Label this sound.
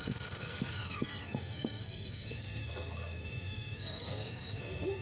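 RC car motor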